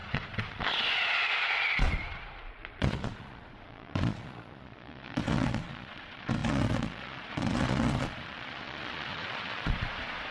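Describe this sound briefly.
Aerial fireworks display.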